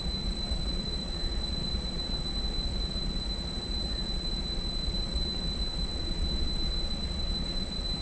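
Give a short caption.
Steady background hum and hiss with a constant high-pitched whine, typical of electrical noise picked up by a recording setup.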